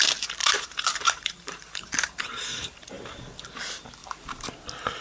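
Hard, crisp pani puri shells cracking as fingertips break through their tops. There are several sharp cracks in the first second or so, then fewer and softer crackles.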